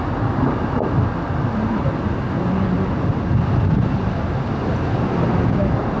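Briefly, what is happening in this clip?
Urban street ambience: a steady wash of road traffic.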